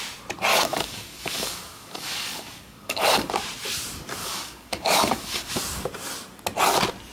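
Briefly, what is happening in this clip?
Plastic shrink wrap on sealed trading-card hobby boxes crinkling and tearing under a hand as the boxes are handled and unwrapped.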